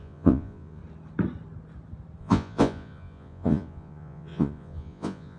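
A large plastic ball being kicked up repeatedly with the feet, about seven sharp hits roughly once a second.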